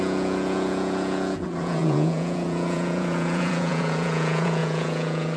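Lifted diesel pickup truck's engine held at high, steady revs during a burnout, with a brief dip and quick blip of the throttle about a second in, easing off near the end.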